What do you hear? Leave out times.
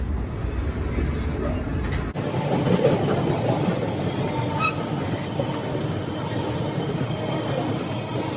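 Freight train wagons rolling past on the track: a steady rumble of steel wheels on rail with clicks over the rail joints and a thin wheel squeal at times.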